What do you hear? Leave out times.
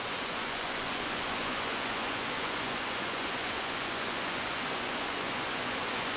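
Steady light rain: an even hiss of many small raindrops, with one brief tick late on.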